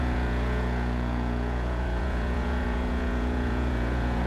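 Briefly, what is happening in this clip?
Paramotor engine and propeller running steadily in flight, holding one pitch throughout.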